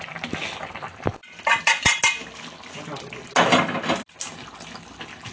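Metal ladle clinking and scraping against a metal kadai of simmering chicken curry: a few sharp clinks about one and a half seconds in, then a louder scrape of about half a second.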